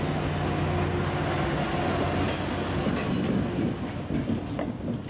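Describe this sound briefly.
Passenger train cars rolling past at a grade crossing: a steady rumble of steel wheels on rail.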